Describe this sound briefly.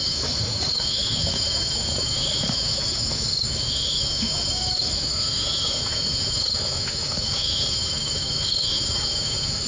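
Insects shrilling steadily in a high, even chorus.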